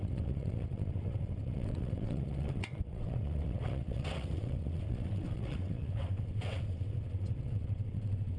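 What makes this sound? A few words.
truck exhaust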